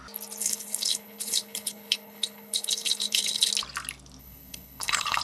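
Water poured from a plastic bottle into a stainless steel bowl, splashing unevenly, then thinning to a trickle and drips.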